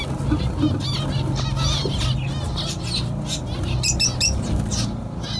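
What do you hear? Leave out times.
A small flock of white zebra finches (snow white and penguin mutations) calling, with many short, quick chirps overlapping, and wings fluttering as birds fly between the clay pot nests. A steady low hum runs underneath.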